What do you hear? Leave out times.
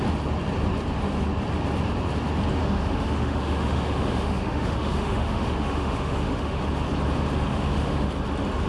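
Steady road noise of a car driving on a snow-covered highway in a blizzard: a constant low rumble of tyres and engine with a faint steady hum, mixed with wind noise.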